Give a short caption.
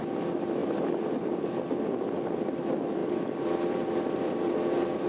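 A small motorboat's engine running at a steady cruising speed: a constant drone that holds one pitch, over the rush of water and wind.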